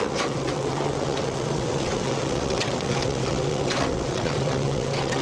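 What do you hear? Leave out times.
Purse seiner's deck winch running, spooling steel wire rope onto its drums, with a steady machinery hum and scattered clicks and knocks.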